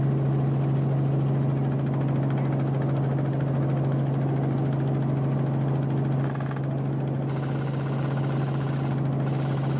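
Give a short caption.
Helicopter in flight heard from inside the cabin: the steady drone of the engine and rotor with a deep, even hum.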